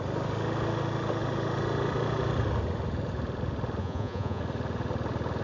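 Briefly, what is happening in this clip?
Motorbike engine running at a steady riding speed, with road noise.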